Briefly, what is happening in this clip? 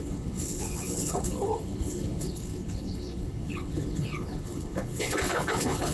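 A hen clucking softly now and then.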